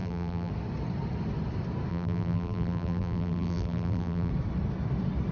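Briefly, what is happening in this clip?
Airbus A330-200 jet engines spooling up to takeoff thrust, heard from the cabin over the wing.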